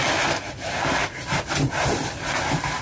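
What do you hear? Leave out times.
Soft, irregular rustling, creaking and knocking of a cardboard balikbayan box and the packed clothes inside as they are pressed down by hand and knee, compacting contents that are still sinking.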